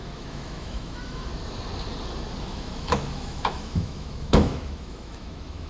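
A few sharp knocks, then one louder thump about four and a half seconds in, a car's trunk lid being shut, over a steady low hiss.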